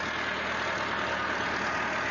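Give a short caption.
Massey Ferguson 385 tractor's four-cylinder diesel engine running steadily while working a rotavator, loud and even throughout.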